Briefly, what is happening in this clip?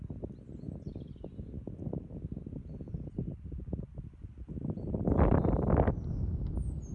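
A small songbird singing a short, high, descending phrase, repeated several times.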